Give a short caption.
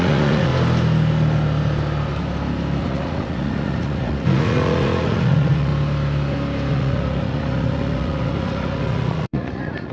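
Can-Am 6x6 ATV engine running under throttle.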